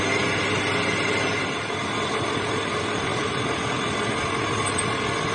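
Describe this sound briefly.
Metal lathe running steadily while cutting a metal bar, with a drill bit in the tailstock chuck boring into it. A steady machine noise with a faint whine.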